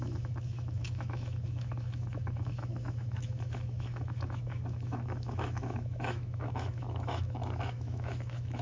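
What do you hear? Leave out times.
Week-old French bulldog puppies nursing: quick wet suckling and smacking noises, with the odd small squeak or grunt, over a steady low hum.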